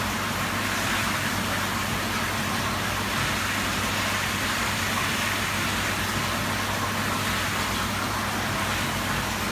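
Steady rush of water flowing through a pond filter (an Eric filter), with a low steady hum underneath.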